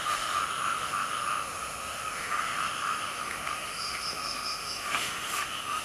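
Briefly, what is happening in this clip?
Night chorus of frogs and insects: a steady, dense calling with short runs of quick high pulses now and then.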